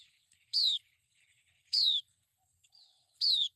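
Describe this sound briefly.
Caged white-eye calling.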